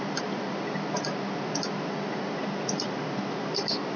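Computer mouse button clicked several times, mostly as quick double clicks of press and release, faint over a low background hiss.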